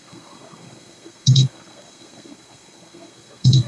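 Two quick double clicks of a computer mouse, about two seconds apart, against near silence.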